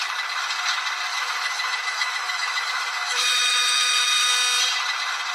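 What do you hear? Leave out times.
Sampled ALCO 6-539T diesel sound from an ESU LokSound 5 Micro decoder, played through an 8x12 mm sugar cube speaker that gives it no bass.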